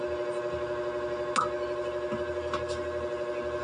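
A steady hum made of several fixed tones, with one sharp click about one and a half seconds in and two faint ticks about a second later.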